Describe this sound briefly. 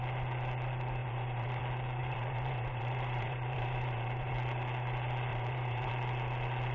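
Motorcycle engine running at a steady cruise while riding, a constant loud drone with no revving.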